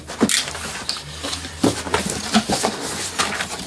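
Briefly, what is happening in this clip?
Cardboard shipping box being opened by hand: flaps pulled back and the packing inside handled, giving scattered knocks and rustles.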